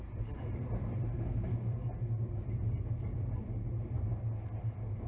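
Kagoshima City tram running along street track, heard from inside the car: a steady low rumble of the wheels rolling on the rails. A faint high whine fades out about a second in.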